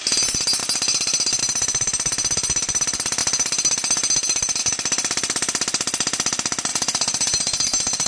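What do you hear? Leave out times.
Corded electric jackhammer hammering steadily without a break, its chisel bit breaking up the concrete of a swimming pool shell.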